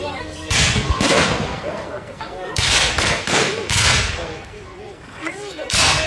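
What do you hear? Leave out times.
Black-powder muskets firing blank charges in a reenacted battle: scattered sharp shots with echoing tails, about fifteen in all, some singly and some in quick clusters of three or four.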